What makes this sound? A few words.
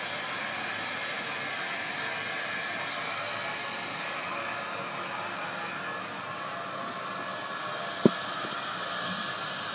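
background noise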